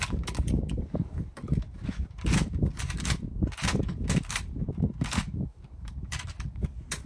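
About a dozen sharp cracks and clicks at irregular intervals, over a steady low rumble.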